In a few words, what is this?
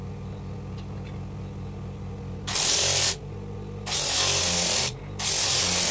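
power tool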